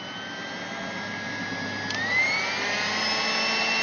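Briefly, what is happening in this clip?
Heat gun switched on, its fan motor spinning up with a rising whine over a rush of air, heating a solder-seal heat-shrink butt connector.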